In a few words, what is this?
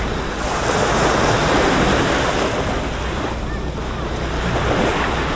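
ocean waves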